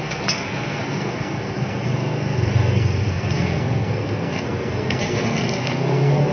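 A motor running, with its pitch and loudness rising near the end as it speeds up.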